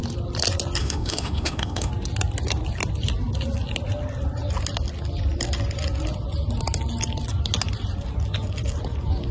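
Two kittens crunching and chewing dry cat kibble: a stream of irregular crisp crunches and clicks, over a low steady background rumble.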